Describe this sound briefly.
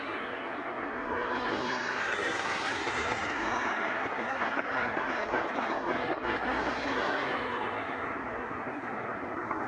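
Steady road and wind noise from riding in a moving vehicle.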